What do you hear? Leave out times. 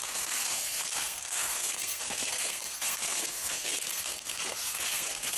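Footsteps in rubber boots crunching through a thick layer of dry fallen rubber-tree leaves.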